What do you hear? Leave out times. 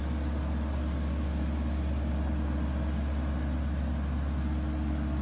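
An FMWORLD crawler rice combine harvester's diesel engine running steadily under way, a deep, even hum with a few faint light ticks.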